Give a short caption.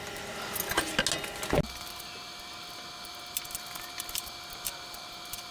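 Sparse, faint metallic clicks and taps of a hex key and bolts handled against a 3D printer's aluminium frame during assembly, over a low steady hum.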